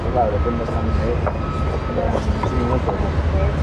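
Steady low rumble of city street traffic with faint, indistinct voices talking.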